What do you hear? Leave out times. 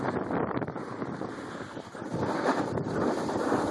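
Wind rushing over the microphone of a camera carried by a downhill skier, mixed with the scrape and hiss of skis on packed snow.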